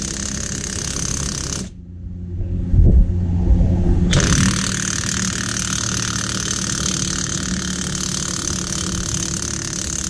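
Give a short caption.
Impact wrench hammering steadily on the screw of a bearing press tool, drawing a press-in front wheel bearing into the steering knuckle.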